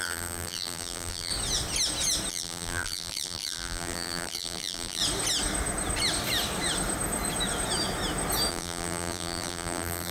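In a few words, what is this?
crow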